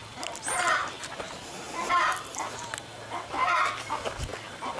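Chickens clucking, with a short call about every second and a half.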